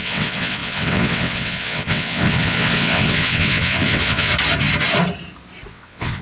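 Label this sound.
scrubbing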